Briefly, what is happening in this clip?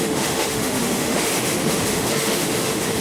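Passenger train carriage running along the line: a steady rumbling rush of wheels and air, with the wheels clicking over the rail joints, heard at an open carriage window.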